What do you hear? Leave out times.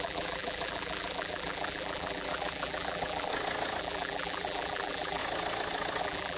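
Volvo V50's 2.0-litre four-cylinder turbodiesel idling steadily, heard close up in the open engine bay. It has just been started after a fuel filter change and is running to clear air bubbles still in the fuel system.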